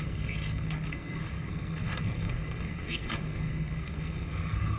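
Boat engine running, a steady low rumble, with a single sharp knock a little over three seconds in.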